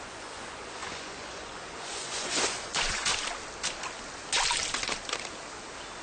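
Splashing in shallow river water: a burst of splashes about three seconds in and a louder one about a second and a half later, over a steady hiss.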